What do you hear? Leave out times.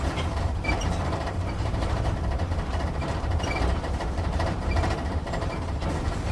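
Truck engine rumbling low and steady, heard from inside the cab as the truck idles and rolls slowly, with creaks and small rattles from the cab throughout.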